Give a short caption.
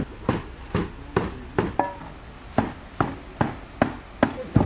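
Small hatchet chopping raw meat into mince on a wooden stump block.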